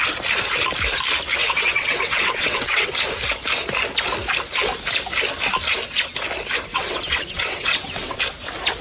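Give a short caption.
A camel being milked by hand: quick, repeated jets of milk squirting into a bowl, each a short hissing stroke.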